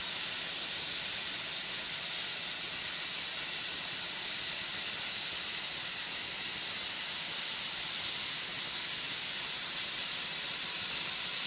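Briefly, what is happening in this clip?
CNC plasma cutter's torch hissing steadily as it cuts through 15 mm metal plate.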